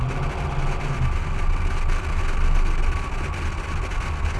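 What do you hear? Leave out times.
2014 Toyota Tundra's 4.6-litre V8 cruising at steady highway speed through a stainless straight-pipe exhaust that replaces the stock muffler, with a steady drone and an even rush of wind and road noise.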